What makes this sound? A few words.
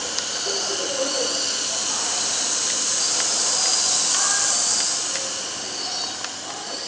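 hiss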